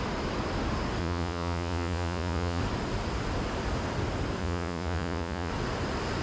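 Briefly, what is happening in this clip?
Heavy sea surf surging and breaking against rocks in a steady wash of noise, with wind rumbling on the microphone.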